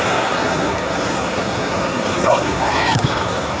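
Football stadium crowd noise, a steady murmur with a few individual shouts from the stands. About three seconds in comes a single sharp thud of the ball being struck for a cross.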